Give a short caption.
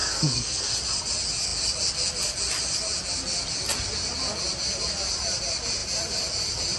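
Cicadas buzzing steadily in the trees, a continuous high pulsing drone.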